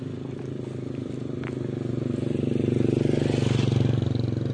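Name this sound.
vehicle engine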